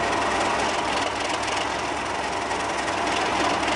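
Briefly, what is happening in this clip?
Class 37 diesel locomotive's English Electric V12 engine working as it moves the sleeper train out.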